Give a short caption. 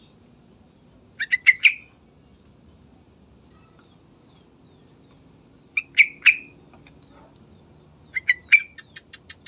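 Yellow-vented bulbul calling.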